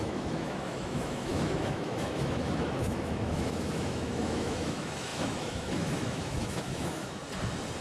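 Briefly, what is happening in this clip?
Loud, steady factory din of machinery, with frequent metallic clinks and rattles from steel wire racks being handled.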